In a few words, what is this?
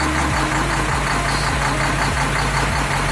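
engine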